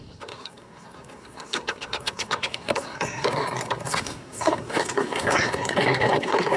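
Hand screwdriver tightening the screws that hold a VW T4's plastic radiator grille, with a fast run of clicks that starts about a second in and grows louder.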